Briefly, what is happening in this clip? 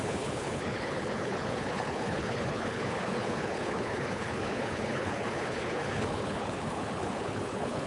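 River rapids rushing: a steady, loud wash of whitewater.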